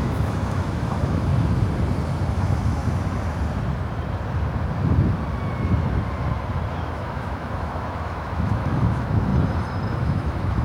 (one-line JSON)
{"title": "Poznan, Piatkowo, Sobieskiego tram loop - trams on the loop", "date": "2012-09-20 12:33:00", "description": "trams creaking on the loop, passers-by.", "latitude": "52.46", "longitude": "16.92", "altitude": "91", "timezone": "Europe/Warsaw"}